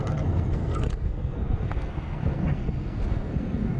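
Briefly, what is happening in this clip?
Motor vehicle engine running with a steady low rumble, with scattered clicks and rattles over it.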